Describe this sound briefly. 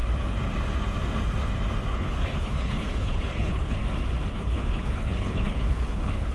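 Cabin noise of a 1981 Volkswagen Rabbit Convertible cruising at about 80 mph: the four-cylinder engine drones steadily, with road and wind noise.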